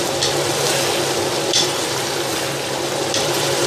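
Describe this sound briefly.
Keema and cauliflower sizzling and bubbling in a pan, still wet with the water added to soften the cauliflower, stirred with a wooden spatula that ticks against the pan now and then.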